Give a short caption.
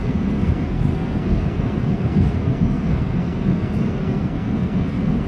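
R46 subway car of the A train running along the line: a steady low rumble of wheels on the rails and the moving car.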